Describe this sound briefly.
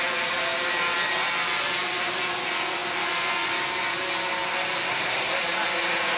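Large multirotor camera drone flying overhead: the steady whine of its electric motors and propellers, many even tones held over a rushing hiss.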